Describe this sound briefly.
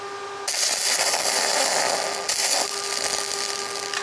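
Stick (MMA) arc welding on steel wire mesh.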